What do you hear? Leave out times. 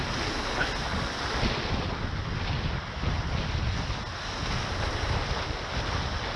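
Wind buffeting the microphone in uneven gusts over water rushing and spraying past the hulls of a Tornado catamaran sailing fast downwind at about 20 mph.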